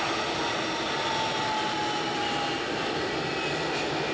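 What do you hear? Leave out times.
Airbus A319 jet airliner engines on landing approach: a loud, steady whine and rush.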